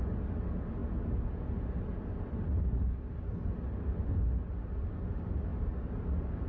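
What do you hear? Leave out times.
Steady low rumble of road and tyre noise inside a Toyota car's cabin while cruising at motorway speed.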